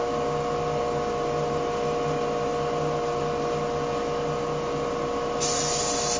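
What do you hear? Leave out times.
Wood lathe running steadily with a constant motor hum as it spins a pen blank on a mandrel.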